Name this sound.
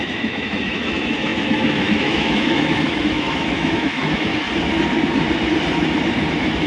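train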